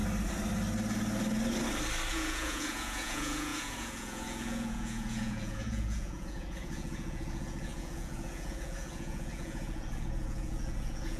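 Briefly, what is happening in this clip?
Ford Fusion 3.0 Duratec V6, newly swapped into a Mazda6, running roughly on its first start, heard from inside the cabin.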